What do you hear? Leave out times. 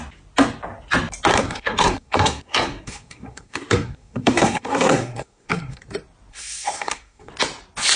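Close-up handling sounds: many light clicks, taps and clacks as items are set into a clear plastic tiered rack and onto a coffee appliance.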